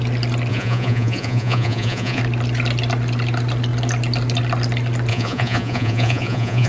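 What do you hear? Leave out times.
Small homemade tabletop water fountain running: water trickling and dripping over the rim of the upper tier into the basin below, with a steady low hum underneath.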